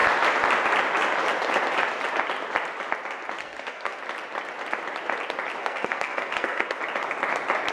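Audience applauding, loudest at the start and easing off slowly.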